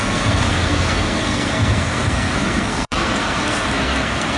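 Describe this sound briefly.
An articulated Mercedes-Benz Citaro city bus driving past.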